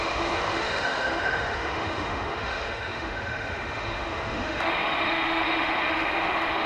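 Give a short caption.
Airbus A300-600ST Beluga's GE CF6-80C2 turbofans running in reverse thrust on the landing roll on a wet runway: a steady jet noise with whining tones that slowly fall in pitch.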